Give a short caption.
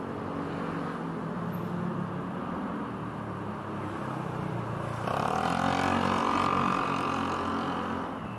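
Road traffic heard from above: slow-moving cars with a steady hum of engines and tyres.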